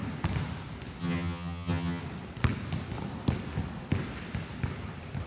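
A basketball bouncing on a hard court as it is dribbled: a series of sharp, irregular bounces, about one or two a second.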